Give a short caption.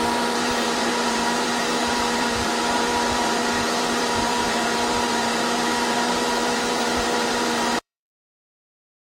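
Small computer fan running steadily, a hum with a faint whine over hiss, as it drives a test-rig anemometer.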